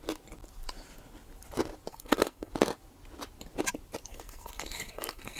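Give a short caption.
Close-up crunching and chewing of chalk eaten off a spoon: many sharp, irregular crunches as the pieces are bitten and ground between the teeth.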